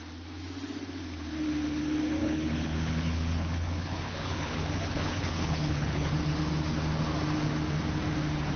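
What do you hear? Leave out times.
Wet-weather city traffic: the hiss of tyres on rain-soaked pavement over the steady running of vehicle engines.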